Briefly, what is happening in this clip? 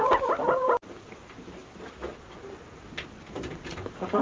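Chickens calling.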